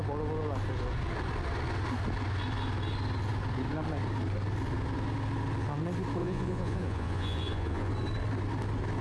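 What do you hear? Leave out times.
A motorcycle riding slowly through town streets: a steady low rumble of engine and wind on the camera's microphone throughout.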